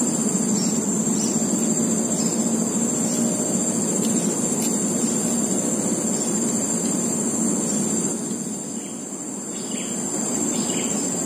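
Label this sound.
insects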